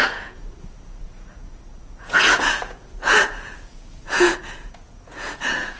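A woman's heavy breathing: about five short, sharp breaths, spaced a second or so apart.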